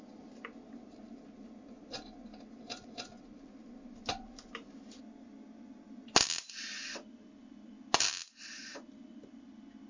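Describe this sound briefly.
Electric arc welder tack-welding a key bit onto a steel rod.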